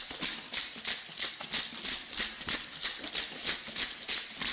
TRONEL Theo anneeScolaire runinthewater
I starded shaking my bottle of water in front of my microphone to make a sound close to an agitated sea but in fact with some reverb and echo it's like hearing someone running very fast in water. There is again a tense vibe to it.
thriller, cave, run, hurry, running, water, tense